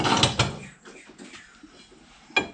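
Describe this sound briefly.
Steel lawn mower blades clinking and scraping against each other and the stool as one is lifted off the stack and handled.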